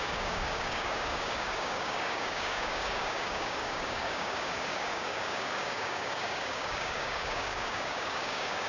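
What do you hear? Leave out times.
Steady wind hiss.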